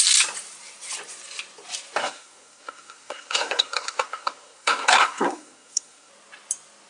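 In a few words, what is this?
frying pan, scissors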